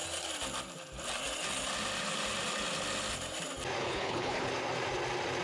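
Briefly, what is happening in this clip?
Countertop blender with a glass jar running at full speed, grinding chilies, shallots and garlic with oil into a smooth spice paste.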